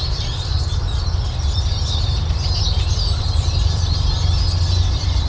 Am Sandhaus, Berlin-Buch, Deutschland - flock of birds
a flock of birds, most probably Eurasian siskin (Erlenzeisig, Spinus spinus), distant traffic noise from the nearby Autobahn
(Sony PCM D50, DPA4060)
Berlin, Germany, March 2019